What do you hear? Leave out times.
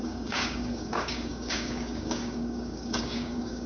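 Hands tossing breaded oyster mushrooms in a plastic mixing bowl: quiet rustling with scattered light taps against the bowl. A faint steady hum runs underneath.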